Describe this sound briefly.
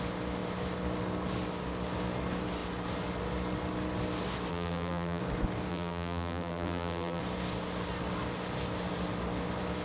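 Evinrude 90 HP E-TEC two-stroke outboard running steadily at high speed, a constant engine tone under the rush of wind and water past the hull of a Flexboat SR 500 inflatable.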